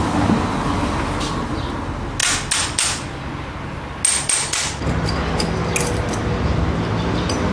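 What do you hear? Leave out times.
Tools being handled on a workbench.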